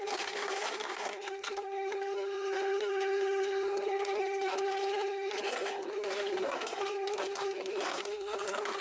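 Kubota KX057 mini excavator crushing a fiberglass boat hull with its bucket: repeated cracking and splintering of fiberglass over the steady hum of the excavator running.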